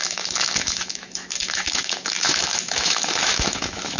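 Foil wrapper of a baseball card pack being torn open and crinkled by hand: a string of irregular crackles, with a couple of louder tears in the second half.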